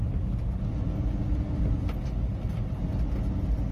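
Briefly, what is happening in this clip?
Steady low drone of a semi truck's engine and tyre noise heard from inside the cab, cruising on a wet highway.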